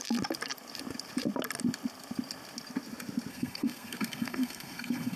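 Seawater splashing and gurgling around a camera at and just under the sea surface, with irregular splashes and small clicks.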